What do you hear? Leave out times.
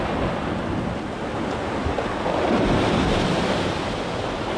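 Sea swell surging and washing against a rock ledge below, with wind buffeting the microphone.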